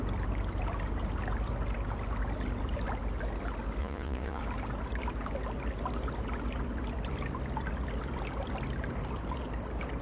In the rice fields, Traffic Sound, The sound of water, Streams waterway, Very hot weather
Zoom H2n MS+ XY
Taitung County, Taiwan